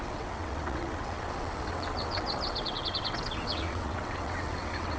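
Steady rushing noise of a bicycle ride along a canal towpath, with wind on the microphone. About two seconds in, a small songbird sings a quick run of high chirping notes for about two seconds.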